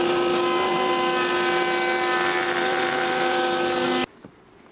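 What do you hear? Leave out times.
Table-mounted router spinning a bearing-guided pattern bit as it cuts a hardwood workpiece held in a jig.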